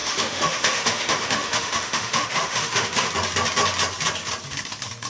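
Wire whisk beating fast against a stainless steel bowl, whisking olive oil into a balsamic vinaigrette to emulsify it: a rapid, steady run of metallic clicks and scrapes.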